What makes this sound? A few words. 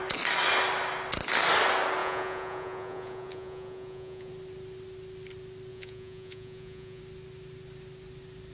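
gunshot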